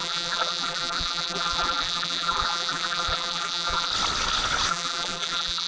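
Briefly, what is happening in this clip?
Splashing and sloshing of feet wading through shallow, muddy flowing river water over the steady rush of the current.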